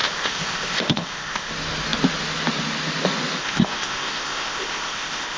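Flathead screwdriver prying ground-down plastic welds loose on a plastic car interior trim panel, giving a few sharp clicks as the welds pop up, the loudest a little past the middle, over a steady low hiss.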